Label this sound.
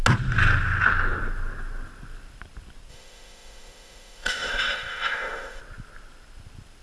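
rifle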